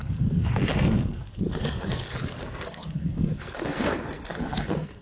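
Water splashing as a hooked trout thrashes at the surface during the fight, in surges about half a second in and again later, over wind rumbling on the microphone.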